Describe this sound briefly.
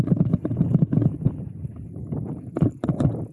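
E-mountain bike rattling and clattering, its tyres rumbling over rough trail ground.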